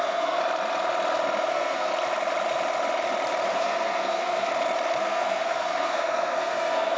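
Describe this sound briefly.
Yamaha 9.9 hp outboard motor running with its propeller churning water in a test tank. The engine holds a steady speed for about half the time.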